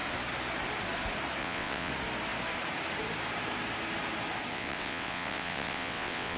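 Steady rush of whitewater: a river's rapids pouring over and between boulders below a dam spillway.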